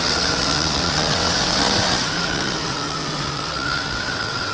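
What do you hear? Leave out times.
Honda CB Twister 250F's single-cylinder 250 cc engine running steadily as the motorcycle rides along, with wind noise. A faint high tone wavers slowly up and down over it.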